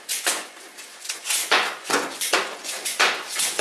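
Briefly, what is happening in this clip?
Scissors snipping through sticks of brittle pulled-sugar candy.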